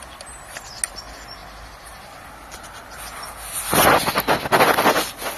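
A couple of small clicks from the tripod head being handled. About three and a half seconds in, a second and a half of crunching rustle from footsteps on dry grass and leaves.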